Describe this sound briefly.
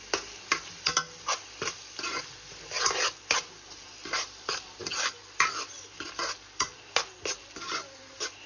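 A spoon stirring and scraping a pan of frying onions and ground spices, in quick repeated strokes over a light sizzle. This is the masala being cooked down (bhuna) for a chicken curry.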